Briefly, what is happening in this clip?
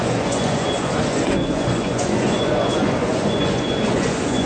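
ITK glass passenger elevator running with a steady rumble.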